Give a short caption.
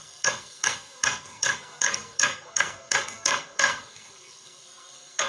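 Hammer blows on the wooden frame of a plywood sofa.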